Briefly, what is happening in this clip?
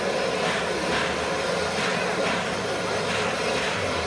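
Steam-hauled train running.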